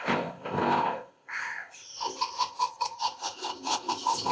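A baby belly-laughing in a rapid run of high, pitched laugh pulses, several a second, starting about two seconds in. Before it come two short breathy vocal bursts from a woman.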